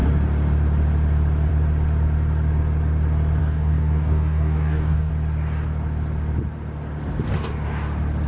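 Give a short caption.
Car interior noise while driving.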